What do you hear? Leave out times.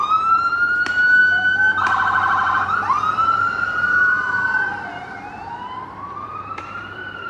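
Police siren: a rising tone that holds, a brief fast warble.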